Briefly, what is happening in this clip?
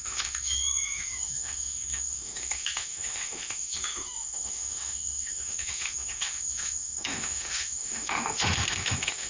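Steady high chirring of insects.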